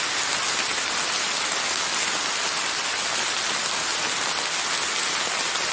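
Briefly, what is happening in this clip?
Steady rain falling on garden plants and wet paving tiles, an even hiss that does not let up.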